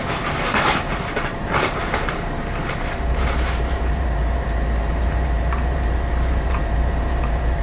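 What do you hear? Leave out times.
Paper lining of a fried-chicken box rustling and crinkling as it is opened and spread out.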